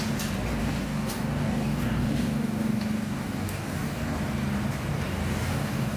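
Road traffic: a vehicle engine running with a steady low drone, with a couple of short sharp noises over it in the first second and a half.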